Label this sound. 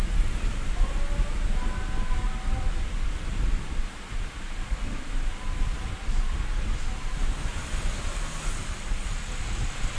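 rumble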